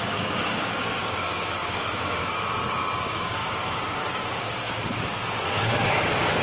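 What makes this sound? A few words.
truck engine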